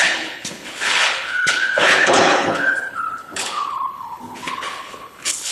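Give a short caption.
A man whistling a tune, held notes stepping up and down in pitch. Under it are clunks and thuds of tools being set down on a wooden bench top, a straightedge guide and a circular saw.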